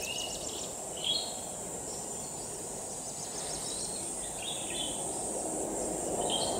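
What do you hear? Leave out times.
Wild birds chirping and calling on and off, with several short runs of quick repeated notes, over a steady faint high hiss.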